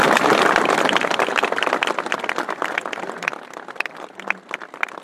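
Crowd applauding, dense at first, then thinning over a few seconds into scattered single claps that die away.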